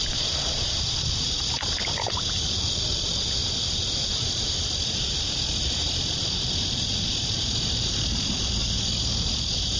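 Steady high-pitched chorus of insects chirping, unchanging throughout, with a low steady rumble beneath. A couple of short sharp sounds stand out about two seconds in.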